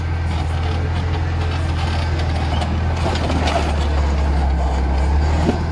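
Off-road 4x4's engine running at low revs with a steady low drone as it crawls over rocks, with a few light clicks and knocks.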